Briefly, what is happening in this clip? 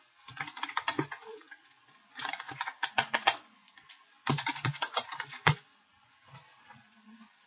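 Typing on a computer keyboard.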